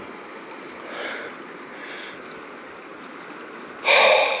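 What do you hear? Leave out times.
Steady rush of flowing river water.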